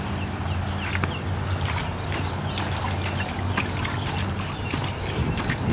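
Small, irregular splashes and drips of water as a toddler's hands paddle at the edge of a shallow inflatable kiddie pool, over a steady low hum.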